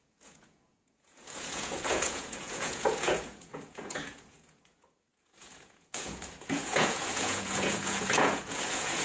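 Clear plastic wrapping crinkling and rustling as it is handled and pulled off, in two stretches with a pause between, and a couple of sharp clicks near the end.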